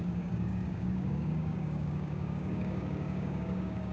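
Chieftain tank's Leyland L60 two-stroke multi-fuel diesel engine running at a steady, low pitch as the tank moves slowly along a dirt track.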